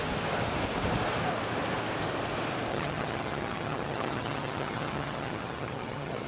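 Sea surf washing and breaking over a rocky shore, a steady rush of water, with a few low buffets of wind on the microphone.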